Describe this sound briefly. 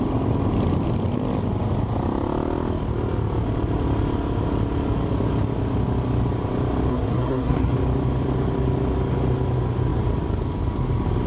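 Motorcycle engines in a slow-moving group ride, heard from one of the bikes in the column: a dense, steady low engine drone with gentle rises and falls in revs.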